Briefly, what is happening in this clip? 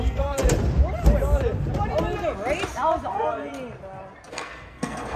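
A group of kids shouting and yelling over one another in a scramble, with low thumps and knocks from bodies and skateboards jostling.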